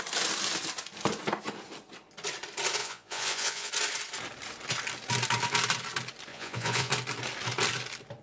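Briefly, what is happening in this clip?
Crinkling of a plastic bag of frozen hash brown bites and a paper air fryer liner, with the frozen bites tumbling into the paper-lined air fryer basket in irregular rattling bursts.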